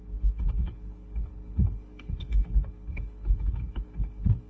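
Computer keyboard typing: a quick, uneven run of keystrokes, each a click with a low thump, stopping shortly before the end.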